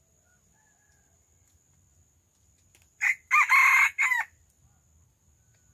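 A rooster crows once, a single crow of a little over a second, broken into a few syllables, about halfway through.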